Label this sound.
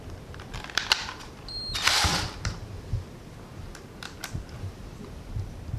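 cordless drill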